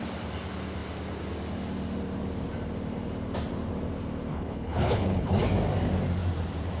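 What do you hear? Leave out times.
1929 Ford Model A four-cylinder engine running steadily.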